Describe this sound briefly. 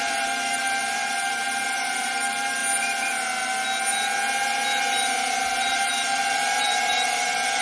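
A few short beeps.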